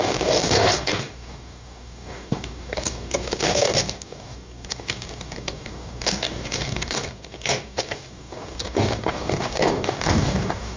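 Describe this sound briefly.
Scraping and rustling of old, crumbling foam padding being pulled off a metal seat pan and wire springs.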